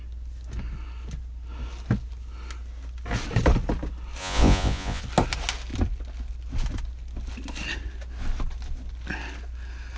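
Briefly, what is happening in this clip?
Handling noise from working on a PVC drain pipe and its rubber coupling: scattered knocks and scrapes.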